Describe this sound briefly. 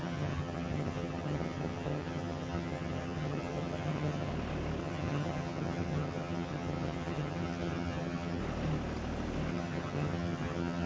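Diesel engine of a four-wheel-drive UTB 445 tractor running at a steady, even speed, with no revving.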